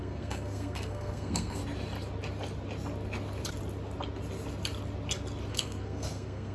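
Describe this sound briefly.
Close-miked eating sounds: a man chewing mouthfuls of rice and pea-and-paneer curry eaten by hand, with scattered small wet mouth clicks and the squish of fingers mixing rice on a paper plate. A steady low hum runs underneath.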